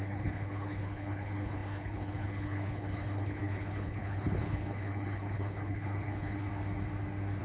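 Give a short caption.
Steady electrical buzzing hum from a trackside substation beside the overhead-wire railway.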